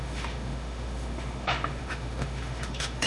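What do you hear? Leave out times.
Kitchen pouring.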